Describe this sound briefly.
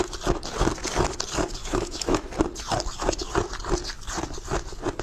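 A person biting and chewing crushed ice, a rapid, continuous run of crisp crunches close to a clip-on microphone.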